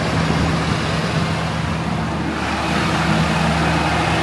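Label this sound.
crane engine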